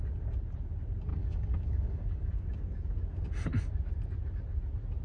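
Steady low rumble of a vehicle driving slowly over a rough, muddy dirt road, heard from inside the cab, with a brief hiss of noise about three and a half seconds in.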